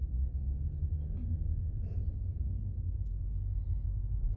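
Steady low road and engine rumble of a car driving along a town street, heard from inside the cabin.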